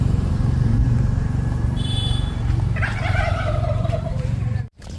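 Low, steady engine hum, with a short high chirp about two seconds in and a wavering animal call a second later; the sound cuts out abruptly near the end.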